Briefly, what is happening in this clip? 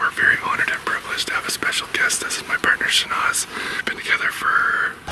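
Whispered speech: a person talking quietly in a hushed voice.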